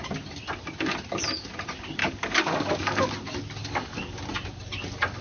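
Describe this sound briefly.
Irregular light taps and scrabbling of a small songbird hopping and fluttering against the walls of a clear plastic container cage, restless because it is not yet used to the cage. Other birds call in the background.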